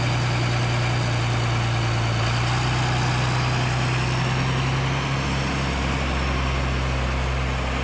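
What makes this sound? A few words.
tractor engine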